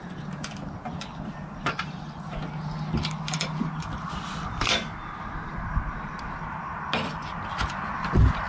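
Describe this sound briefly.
Needle-nose pliers gripping and working a rusty cotter pin out of a mast spreader fitting: irregular metallic clicks and scrapes, with a few louder clicks.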